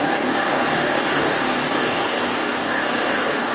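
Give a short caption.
ATV engine running steadily while riding along a gravel road, its pitch sinking and rising slowly as the speed changes.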